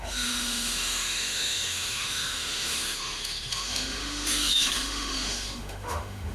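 Small 775 DC motor spinning an abrasive cutting disc, a high whine with many overtones. Its pitch sags and recovers about four seconds in, with a short louder grinding scrape near the five-second mark as the disc bites into the workpiece, and the whine stops shortly before the end.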